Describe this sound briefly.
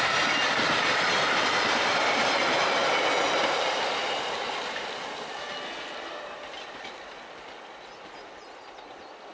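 Rhaetian Railway metre-gauge train's coaches and wagons rolling past, wheels clattering over the rail joints with high squealing tones.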